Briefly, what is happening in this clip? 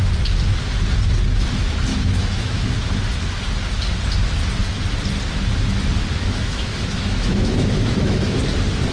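Steady heavy rain during a thunderstorm.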